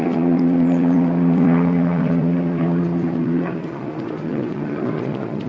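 A steady, low mechanical hum holding several even pitches, like a running motor.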